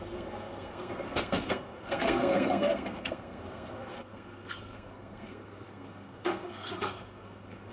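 Pizza-kitchen work noise: scattered clicks and knocks, with a louder clatter about two seconds in, over a low steady hum.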